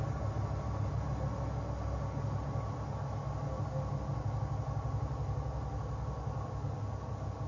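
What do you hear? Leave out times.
Bosch WAY32742 front-loading washing machine winding down from its high-speed spin with an unbalanced load of two bath rugs. The drum hum and motor whine slowly drop in pitch and grow quieter as the drum slows.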